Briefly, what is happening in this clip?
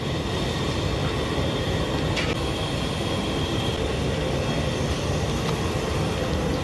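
Steady roar of a gas burner heating a large iron kadai of oil.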